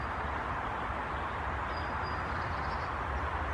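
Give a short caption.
Small woodland birds calling over a steady background rush.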